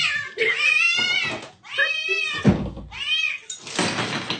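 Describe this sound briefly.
Two young cats meowing loudly and insistently, about four drawn-out meows that slide in pitch, while food bowls are carried to them: hungry cats begging to be fed.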